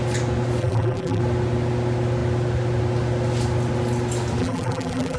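Steady low electrical hum of boiler-room equipment, with a few faint ticks.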